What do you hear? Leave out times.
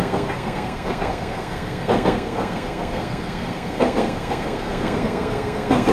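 JR West 221 series electric train running, heard from inside the passenger car: a steady rumble with wheels clattering over rail joints and points.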